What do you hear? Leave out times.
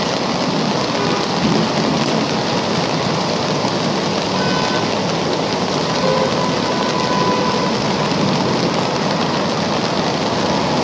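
Steady hiss of rain and rushing floodwater.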